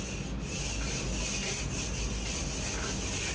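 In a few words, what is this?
marker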